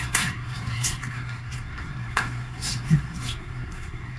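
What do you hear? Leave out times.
Eating sounds at a meal table: chopsticks and a spoon and fork clicking against bowls and plates, with noodles slurped and chewed, in short scattered bursts. Under them runs a steady low hum.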